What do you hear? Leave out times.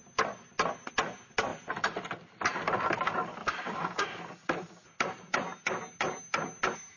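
A hammer striking a pry bar to drive its claw under nail heads in old wooden planks.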